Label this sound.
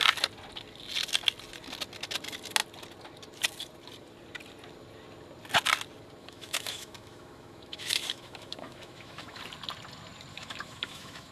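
water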